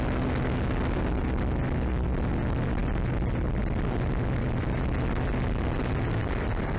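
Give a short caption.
The motor and propeller of a scale Drifter model aircraft drone steadily in flight under a rush of wind on the tail-mounted camera, with a thin high whine.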